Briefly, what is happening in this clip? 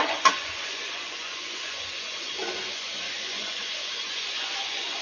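Curry base of fried ginger-garlic paste sizzling in a cooking pot with a steady hiss.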